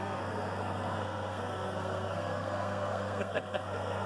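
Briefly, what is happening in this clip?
Massey Ferguson MF 9330 self-propelled crop sprayer's diesel engine running steadily as the machine crawls over a dirt bank and loose stones.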